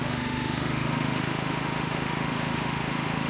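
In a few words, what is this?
tractor engine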